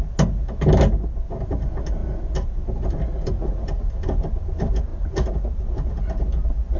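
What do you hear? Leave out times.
A speaker holder being fitted and fastened in a car's rear plastic trim panel: scattered clicks, taps and knocks of a hand tool against plastic and metal, over a steady low hum.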